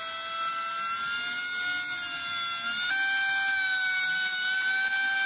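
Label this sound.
jointer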